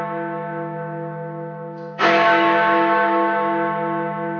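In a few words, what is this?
bell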